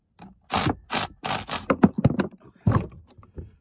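Pliers working on the metal mounting bracket of a replacement blower motor: two short, loud scrapes about half a second in, followed by a run of clicks and clanks and another scrape.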